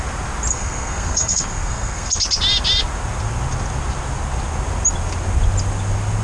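Black-capped chickadees calling. A few thin, high single notes sound, and about two seconds in comes a quick chick-a-dee-dee call with buzzy 'dee' notes.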